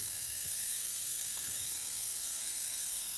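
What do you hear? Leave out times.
Steady loud hiss of dental suction and air-water spray working in the patient's mouth.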